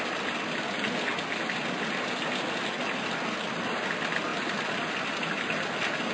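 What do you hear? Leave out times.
Nutrient solution poured through a funnel into a styrofoam hydroponic tub: a steady, unbroken rush of running water.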